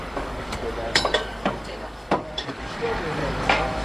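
About five sharp metallic clinks with a short ring, the last near the end and among the loudest, over a low background rumble and faint voices.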